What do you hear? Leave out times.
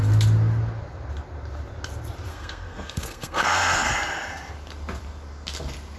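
Handling noise from a camera being taken down and carried: scattered knocks and rubbing.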